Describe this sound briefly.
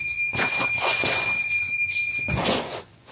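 Paper rustling and sliding as a page of a large paperback coloring book is turned and smoothed flat by hand, with a thin steady high tone underneath.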